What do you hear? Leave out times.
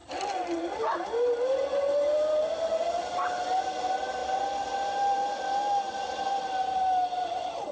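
Zip line trolley rolling down the steel cable.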